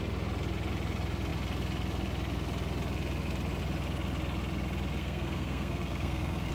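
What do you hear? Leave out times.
Small diesel engine of a ComfortPro auxiliary power unit (APU) running steadily.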